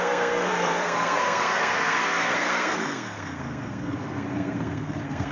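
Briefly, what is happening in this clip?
Big-block V8 of a Chevrolet square-body 4x4 pickup running hard as it pulls the sled.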